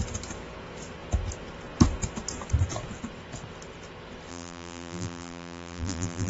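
Computer keyboard typing, faint keystrokes in short bursts with pauses between them.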